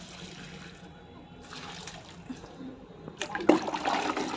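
Water poured from a plastic mug onto the soil of a potted plant, then, near the end, the mug dipped into a plastic bucket of water and scooped full with a louder splashing.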